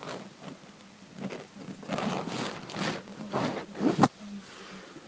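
Irregular rustling and scuffing, typical of a phone being handled against curtain fabric, with a sharp knock a little after three and a half seconds in.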